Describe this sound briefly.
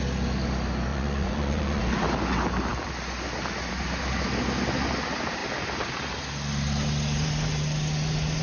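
Tractor-trailer's diesel engine pulling steadily uphill in a lower gear through a hairpin bend, heard from inside the cab.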